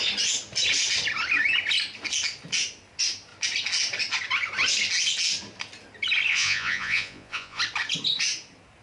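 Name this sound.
budgerigar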